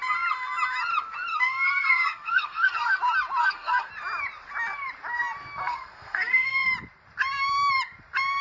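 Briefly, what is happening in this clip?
Herring gulls calling repeatedly.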